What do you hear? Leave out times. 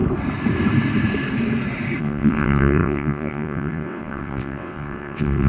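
A scuba diver breathing through a regulator, heard underwater.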